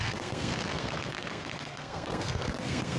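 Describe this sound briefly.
Aerial fireworks display: shells bursting in a dense, continuous run of bangs, with several stretches of crackling hiss layered over them.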